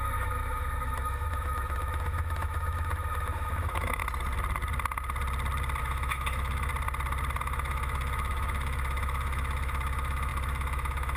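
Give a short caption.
Tractor engine idling low as a Ford pulling tractor reverses slowly up to the pulling sled to be hooked on.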